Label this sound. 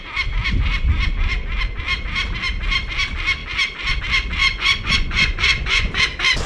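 bird of prey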